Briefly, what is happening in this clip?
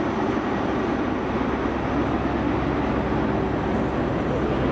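Class 43 HST power car's MTU diesel engine running steadily as the power car moves slowly past.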